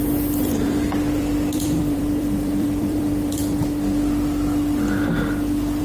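A few faint, sharp computer mouse clicks at irregular intervals over a steady low hum, close to silence.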